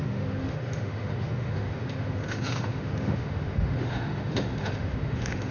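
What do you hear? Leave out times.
Close-up eating sounds of a person eating fried fish and rice by hand: chewing and small squishes.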